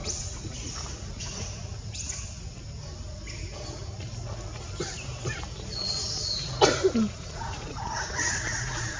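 Forest background: short high bird chirps every second or so, a steady high buzz from about five and a half seconds in and again near the end, and a sharp sound with a brief falling call about six and a half seconds in, the loudest moment.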